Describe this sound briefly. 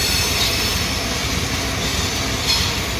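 Loaded coal hopper cars rolling past with a steady low rumble.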